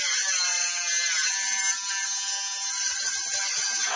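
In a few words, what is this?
drill press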